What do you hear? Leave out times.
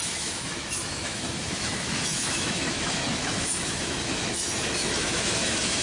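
Freight cars of a mixed manifest train (tank cars, covered hoppers, coal hoppers, boxcars) rolling past: a steady rumble of steel wheels on rail, with repeated clicks and patches of high-pitched wheel squeal.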